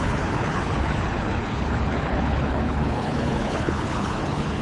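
Steady road traffic noise from a city street: a continuous low rumble with an even hiss over it.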